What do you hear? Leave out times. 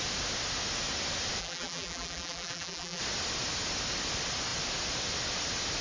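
Small amateur gaseous-oxygen, liquid-fuel rocket engine firing on a test stand: a steady rushing noise.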